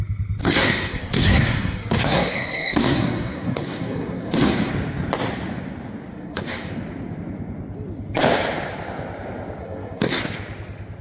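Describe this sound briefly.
Aerial fireworks going off.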